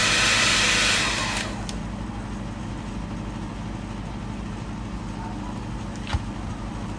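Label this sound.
hair dryer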